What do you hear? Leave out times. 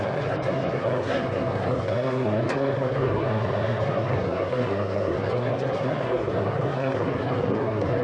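Hitachi Kiesel KMC520 high-reach demolition excavator working: a steady engine-and-hydraulics hum whose pitch dips briefly a few times, with scattered sharp cracks of concrete breaking in the crusher jaws.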